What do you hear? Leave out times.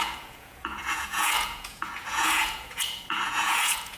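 Hand chisel and gouge paring a channel into a pale wooden board, heard as repeated short scraping strokes that peel off curled shavings.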